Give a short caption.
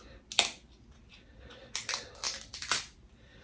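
Snow crab shells being cracked and snapped apart.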